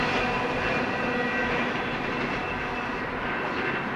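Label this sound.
freight train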